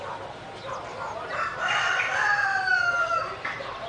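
A rooster crowing once, one long call that falls slightly in pitch, starting about one and a half seconds in and lasting about two seconds.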